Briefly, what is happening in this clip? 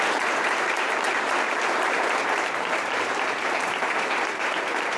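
Audience applauding.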